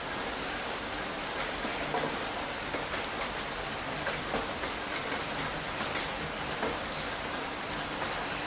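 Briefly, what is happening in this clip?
Steady rain: a dense, even hiss with many separate drop hits standing out.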